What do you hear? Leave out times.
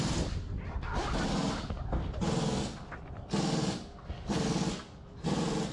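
Air hissing out of the valve stem of a 42-inch Nitto tire as it is deflated.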